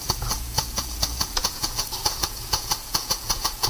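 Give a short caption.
Lesli Wonder Cones firework fountain burning.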